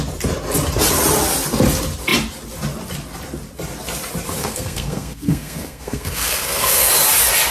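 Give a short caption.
Cardboard box of a computer monitor being handled and opened: flaps rustling and scraping.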